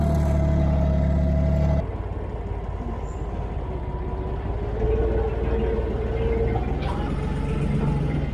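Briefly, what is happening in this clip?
Yanmar F17D compact tractor's diesel engine running while the tractor is driven.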